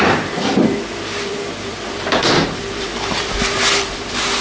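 Refrigerator door being opened and shut: a couple of soft knocks just after the start and a sharper thump about two and a half seconds in, with a faint steady hum afterwards.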